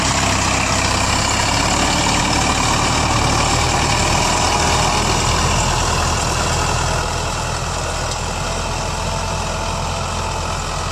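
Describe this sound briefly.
StrongBull 90 hp tractor's diesel engine running steadily while it pulls a disc harrow.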